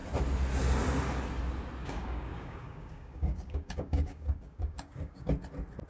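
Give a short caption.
Hand scraper with a steel blade scraping rust stains off a van's painted steel cargo-area panel: repeated rough scraping strokes.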